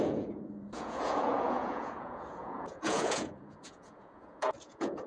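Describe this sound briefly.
Knocks and clanks of work on the truck.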